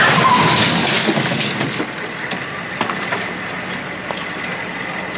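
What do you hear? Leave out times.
A police car drives up on wet pavement and brakes to a stop.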